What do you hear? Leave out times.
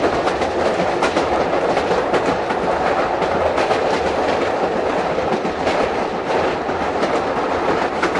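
Pacific Electric 'Hollywood' interurban car running along the track, heard from inside just behind the motorman: a steady rumble with a quick, uneven clicking of wheels over rail joints.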